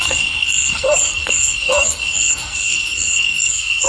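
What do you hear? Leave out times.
Night insects: crickets keep up a steady high trill.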